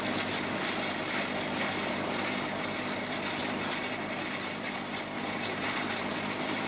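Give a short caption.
Indistinct voices talking over a steady low mechanical hum, with no clear words.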